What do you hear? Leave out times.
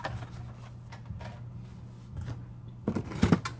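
Blister-carded Hot Wheels cars being handled and pulled from a cardboard shipping case: scattered plastic-and-card clicks and rustles.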